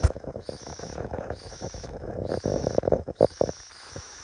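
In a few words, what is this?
insects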